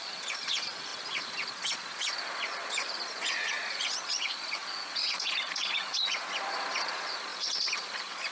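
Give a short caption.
Dawn chorus of small songbirds: many short chirps and whistled phrases.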